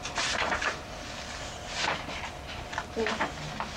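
Paper pages of a children's book being turned and flipped: quick rustles and flicks, a cluster of them in the first second, a longer rustle about two seconds in, and a few small clicks near the end.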